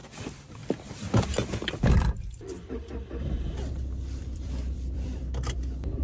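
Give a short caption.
Keys jangling and clicking in a car's door lock.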